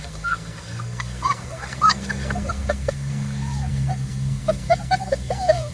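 Three-week-old Irish Setter puppies whimpering and squeaking: many short, high squeaks, some bending up or down in pitch, coming in clusters over a low steady rumble.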